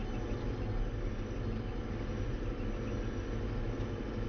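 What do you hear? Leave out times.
Case IH tractor's diesel engine running at a steady speed, heard from inside the closed cab while driving, an even drone with a thin high whine over it.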